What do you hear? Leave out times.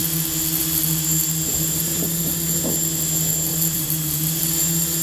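Quadcopter drone's electric motors and propellers humming steadily with a thin high whine.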